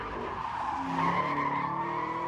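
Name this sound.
car burnout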